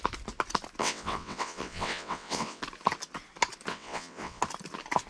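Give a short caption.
Hooves of several horses clopping along a dirt lane.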